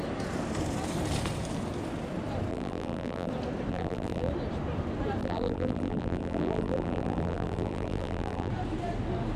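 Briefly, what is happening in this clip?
Busy city street ambience: a steady rumble of road traffic with passersby talking.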